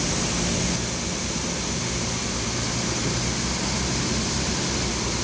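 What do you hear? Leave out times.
Diesel engine of a Tonly off-highway dump truck, running steadily as the loaded truck drives across the site: a steady low drone with a constant hum.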